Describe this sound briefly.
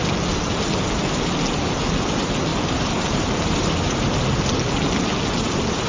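Heavy rain pouring steadily on a tin roof, a dense even hiss.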